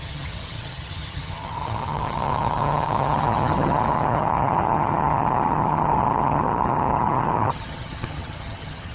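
Wind rumbling on the microphone over a steady rushing hiss. The hiss grows louder about one and a half seconds in and cuts off abruptly near the end.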